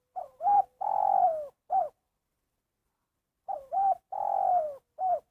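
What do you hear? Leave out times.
Spotted dove (tekukur) cooing: two matching phrases, each a couple of short notes, a longer note falling in pitch, and a single short closing note, the 'kuk satu' call with its one final 'kuk'.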